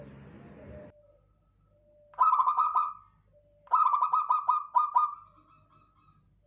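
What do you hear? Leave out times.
Zebra doves (local perkutut) cooing: a rapid staccato run of about ten coos.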